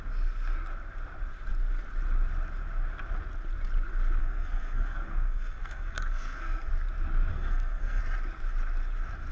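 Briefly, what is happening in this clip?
Wind rumbling on an action camera's microphone over the steady rush of river water around an inflatable raft.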